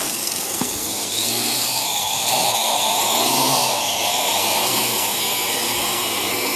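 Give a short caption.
Parrot AR Drone quadcopter in flight: the high whine of its four electric motors and propellers, wavering up and down in pitch as it holds and shifts position.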